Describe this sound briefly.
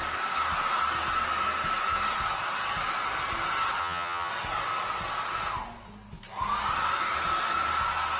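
Small travel hair dryer running: a steady whine over rushing air.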